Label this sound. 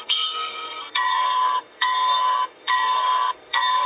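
locomotive bell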